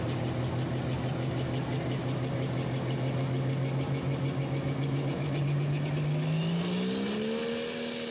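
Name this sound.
tractor engine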